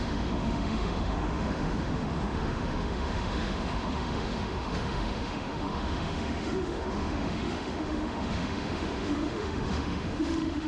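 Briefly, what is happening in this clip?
Freight train cars rolling past at a road grade crossing: a steady rumble of steel wheels on the rails with clacking over the rail joints.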